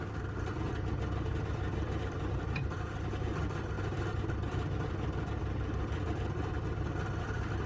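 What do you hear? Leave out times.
Benchtop drill press running steadily with a polishing pad in its chuck, a stainless steel flat bar held against the turning pad and buffed with polishing compound for a mirror finish.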